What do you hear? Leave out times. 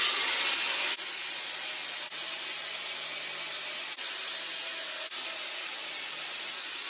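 Angle grinder with a cut-off disc cutting through steel tube.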